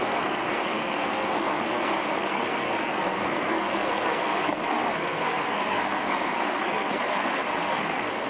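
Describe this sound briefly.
Loud, steady industrial machinery noise: a continuous rushing hiss with faint hums under it, even in pace throughout.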